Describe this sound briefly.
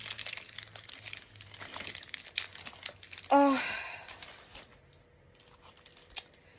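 Clear plastic bags of diamond-painting resin drills crinkling as they are handled.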